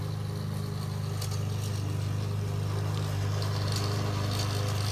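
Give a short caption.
Gas lawn mower engine running steadily while cutting grass.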